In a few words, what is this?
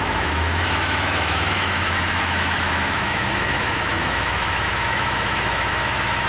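motorcycle engine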